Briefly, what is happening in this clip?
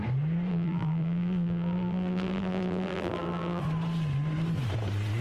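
Race UTV buggy's engine revving hard under full throttle.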